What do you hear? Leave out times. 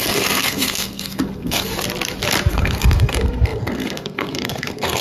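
Paper fast-food sleeve crinkling and tearing as it is pulled open and folded back from around a fried chicken patty, in irregular crackles.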